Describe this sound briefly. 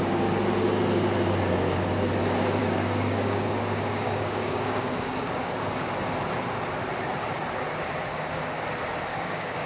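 Model railway locomotives running along the track.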